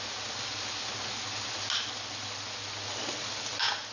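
Purple eggplant simmering in a little water in a steel wok: a steady hiss over a low hum, broken by two short sharp clinks about two seconds apart.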